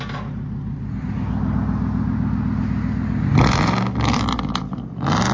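Ford 5.4L Triton V8 running through true dual straight pipes with high-flow cats and no mufflers: a steady, slowly swelling idle, then two sharp throttle revs, about three and a half and five seconds in, each rising and falling in pitch.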